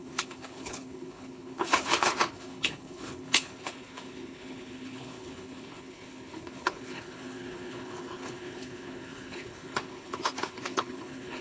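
Small clicks and taps of a copper-clad tube-socket board and thin wire being handled against a copper chassis, in clusters about one and a half seconds in, around two and a half to three and a half seconds in and around nine and a half seconds in, over a steady low hum.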